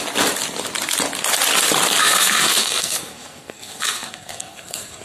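A bagful of plastic and metal hair clips, hair bands and bobbles tipped out onto a wooden table, clattering and chinking for about three seconds and loudest near the end of the pour. A few single clicks follow as pieces settle or are moved.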